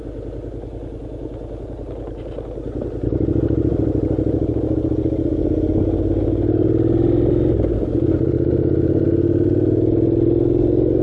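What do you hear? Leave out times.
Honda NC700's 670 cc parallel-twin engine running as the motorcycle rides along a dirt road, with scattered clattering from the rough surface.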